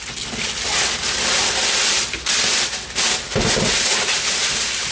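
Thin black plastic bag rustling and crinkling as it is wrapped around a lidded glass jar, with a dull thump a little under three and a half seconds in.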